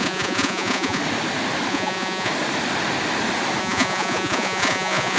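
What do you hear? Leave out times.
Rapids cascading down sloping rock slabs.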